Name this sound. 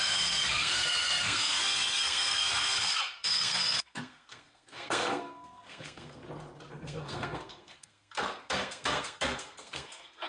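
power drill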